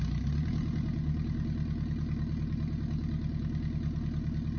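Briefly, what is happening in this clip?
Turbocharged Honda K20 four-cylinder engine running just after start-up.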